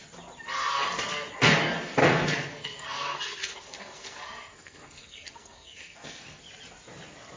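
Poultry flock calling: chickens clucking, with a couple of loud calls about two seconds in, then fainter chirps.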